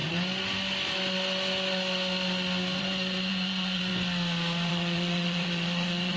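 Construction machinery running steadily during a concrete pour: a constant motor hum with a high hiss, its pitch dipping briefly just after the start and stepping down slightly a little past halfway.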